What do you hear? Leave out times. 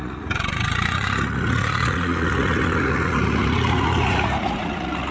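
Swaraj 855 FE tractor's three-cylinder diesel engine running under load as the tractor pulls a loaded trolley through soft, sinking field mud.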